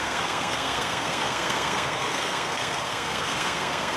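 Heavy rain falling, a steady loud hiss.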